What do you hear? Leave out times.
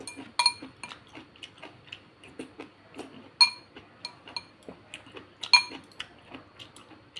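Metal chopsticks and a spoon clinking and scraping against a ceramic bowl while rice-noodle soup is eaten, with soft chewing.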